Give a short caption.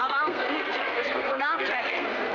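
Speech and crowd chatter: several voices talking over one another in a packed crowd.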